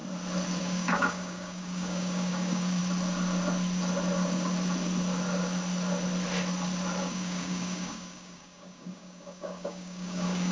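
A steady low hum that fades out for about two seconds two-thirds of the way through, with a few light clicks over it, the sharpest about a second in.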